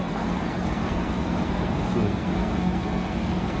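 C151 MRT train standing at the platform with its doors open, giving a steady low hum over a hiss of station noise. A voice starts right at the end.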